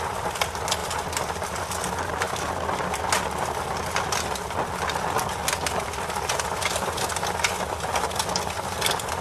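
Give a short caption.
Fire crackling in a fireplace: a steady hiss with frequent, irregular sharp pops and snaps.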